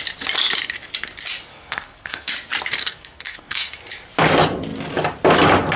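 Small metal scrap parts clinking and clattering on a steel bench and vise while a computer circuit board is handled and its copper toroid coils are knocked loose. There are irregular sharp clicks throughout, with a couple of heavier knocks about four and a half and five and a half seconds in.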